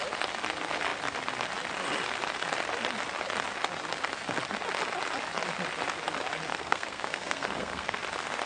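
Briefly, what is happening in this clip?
Downpour: heavy rain falling steadily, a dense patter of drops on surfaces, with faint distant voices under it.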